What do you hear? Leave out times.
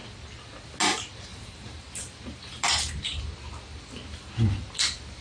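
Metal chopsticks clinking against a metal tray and dishes during a meal: a series of short, sharp clinks.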